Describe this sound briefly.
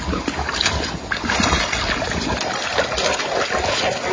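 Large dogs splashing and wading through a shallow muddy puddle: water sloshing and dripping under their paws, with scattered sharp steps and splashes.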